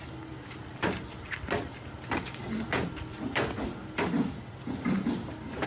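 Footsteps of someone walking in flip-flops: about six sharp slaps at a steady walking pace, from about a second in to just past four seconds.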